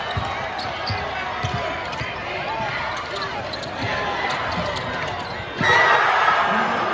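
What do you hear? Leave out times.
Basketball dribbled on a hardwood court, its bounces knocking under steady crowd chatter.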